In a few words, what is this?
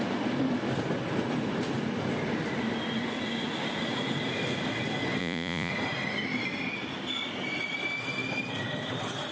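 passenger train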